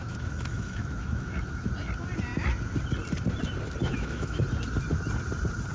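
Hoofbeats of a horse being ridden at a trot on a sand arena: dull thuds about twice a second, plainer in the second half.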